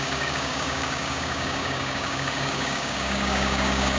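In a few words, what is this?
diesel engine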